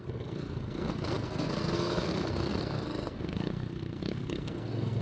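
Small dirt bike engines revving, the pitch rising and falling, then a steadier engine note that grows louder near the end.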